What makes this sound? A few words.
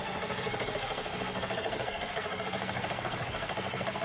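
power drill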